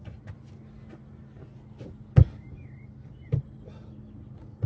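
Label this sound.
body impacts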